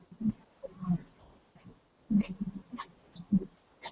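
A domestic cat right at the microphone making soft, irregular low sounds, with a few sharper clicks a little past the middle.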